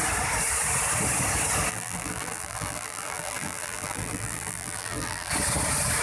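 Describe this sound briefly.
Floodwater overflowing a dam's spillway gates in several cascades. It makes a steady, loud rush of water over a deep, churning rumble.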